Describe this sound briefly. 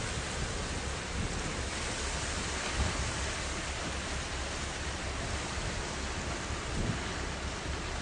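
Wind buffeting the microphone with a low, flickering rumble, over a steady wash of sea waves.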